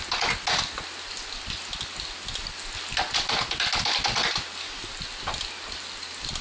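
Typing on a computer keyboard: a short run of keystrokes at the start and a second, longer run from about two and a half to four seconds in.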